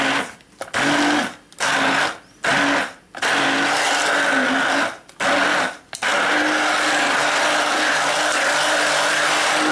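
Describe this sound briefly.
Immersion (stick) blender motor run in short on-off pulses.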